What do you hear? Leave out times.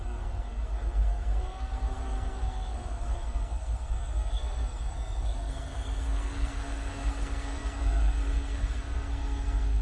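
Motor and propeller of a radio-controlled paramotor in flight, a buzzing whine whose pitch dips and rises again and again with the throttle.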